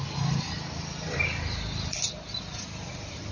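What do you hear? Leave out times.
Pruning shears snipping tomato stems off the vine: scattered sharp clicks, a few louder than the rest, with some rustling of the plants.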